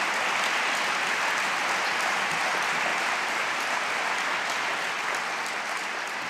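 Large audience applauding, the clapping steady and then slowly dying away near the end.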